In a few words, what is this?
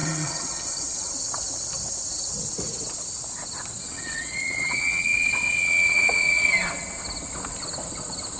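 elk bugle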